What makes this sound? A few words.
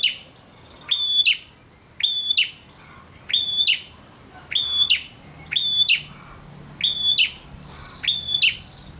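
tailorbird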